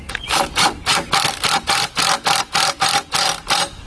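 Makita cordless impact driver hammering a Tapcon masonry screw through a steel bracket into brick, starting about half a second in. It comes as a quick train of rattling pulses, about four or five a second, over the motor's whine.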